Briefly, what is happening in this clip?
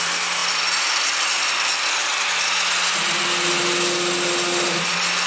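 Angle grinder with a wood-shaping (stock-removal) disc running continuously as it grinds out a concave recess in a wooden board.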